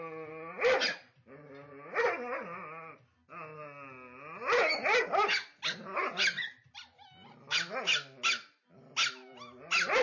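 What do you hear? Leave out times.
Dogs vocalizing in play.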